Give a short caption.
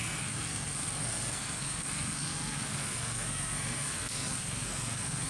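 Outdoor ambience: a steady high insect drone over a low engine hum, with three short falling chirps spread through it.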